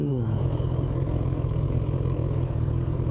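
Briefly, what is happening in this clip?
Suzuki Bandit 1200S's inline-four engine idling steadily while the bike stands still.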